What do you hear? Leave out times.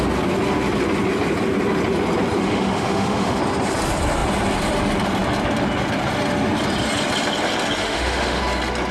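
Steam roller driving slowly past on a gravel road, its steam engine chuffing and the heavy rolls rumbling over the ground.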